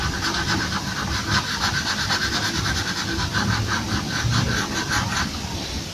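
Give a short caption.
Pencil scratching on paper in rapid back-and-forth shading strokes, with a few short breaks between bouts.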